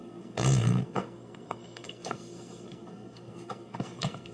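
Slime mixed with plastic bracelet beads being squeezed and handled by hand: scattered small clicks and squelches, with one louder burst of handling noise about half a second in.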